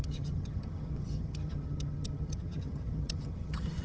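A stylus writing a short note on a tablet screen: a scatter of light ticks and scratches from the pen strokes, over a low steady hum.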